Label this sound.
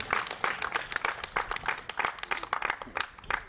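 applause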